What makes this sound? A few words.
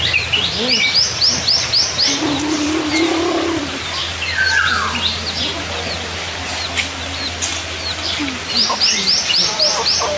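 birds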